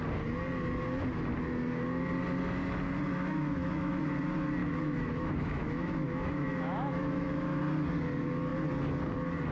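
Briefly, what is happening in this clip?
Snowmobile engine running steadily under throttle while riding.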